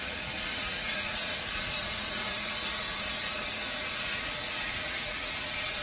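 Steady machinery drone of a waste-paper recycling plant: an even rushing noise with a faint low hum that holds unchanged throughout.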